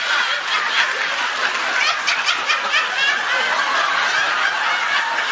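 Women laughing helplessly and continuously: cast members corpsing, a fit of the giggles that breaks up a take.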